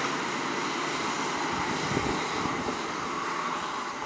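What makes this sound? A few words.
pressure washer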